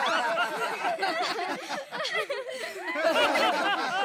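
A live audience laughing, many voices at once, dipping about two seconds in and swelling again a second later.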